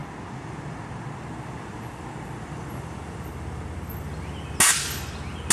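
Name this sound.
air suspension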